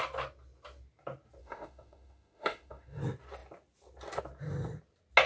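Irregular clicks, knocks and scrapes of a plastic dustpan's handle socket being worked by hand and tool to pick out the broken pieces of the old wooden handle, the loudest knock about five seconds in.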